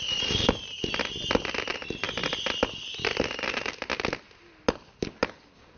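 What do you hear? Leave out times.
Consumer aerial firework cake firing a rapid barrage of sharp bangs and crackle.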